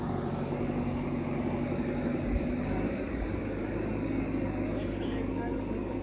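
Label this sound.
backhoe loader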